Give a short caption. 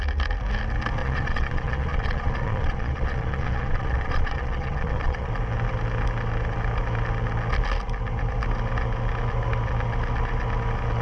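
Polaris snowmobile engine running under throttle, heard close up from the sled-mounted camera.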